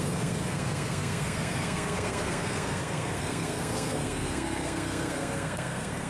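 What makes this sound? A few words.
road traffic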